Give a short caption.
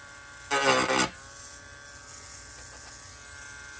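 Handheld rotary tool running with a steady whine, grinding down rough spots on the plastic model.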